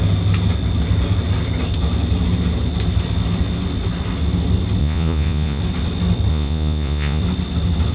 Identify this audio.
Sound effects > Other mechanisms, engines, machines
MACHElev-XY Zoom H4e Elevator in the house SoAM Sound of Solid and Gaseous Pt 1 Elevators
doors, opening, contact, lift, button, elevator